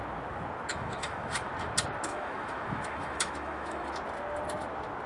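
Scattered light metallic clicks and taps at irregular intervals, the sharpest about one and a half seconds in, as the steel running-board brackets and bolts are handled and lined up, over a steady background hiss.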